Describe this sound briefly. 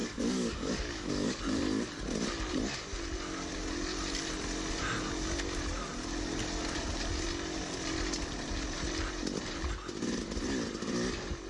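Yamaha YZ250 single-cylinder two-stroke dirt bike engine being ridden, its revs rising and falling with the throttle.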